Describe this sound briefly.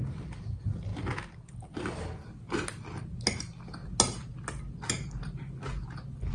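A person eating spaghetti and garlic bread.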